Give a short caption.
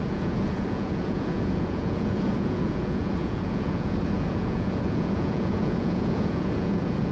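Steady road and tyre noise with engine hum from a car cruising at highway speed, heard from inside the cabin.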